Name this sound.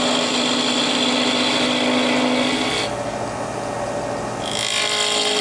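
wood lathe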